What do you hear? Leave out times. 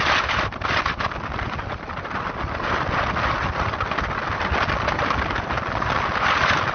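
Strong storm wind blasting across the microphone in surging gusts, a steady rumbling roar, with heavy surf breaking beneath it.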